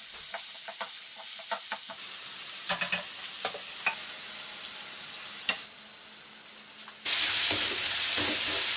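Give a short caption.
Onion, tomato and carrot masala frying in oil in a non-stick pan, sizzling steadily while a spatula knocks and scrapes against the pan as it is stirred.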